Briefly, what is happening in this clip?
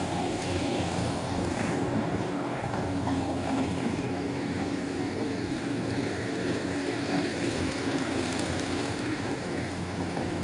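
Heavy diesel engines running steadily, a hydraulic excavator working as it loads iron ore and the truck idling.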